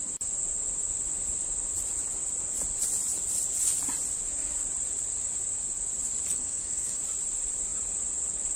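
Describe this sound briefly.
A steady high-pitched drone of crickets.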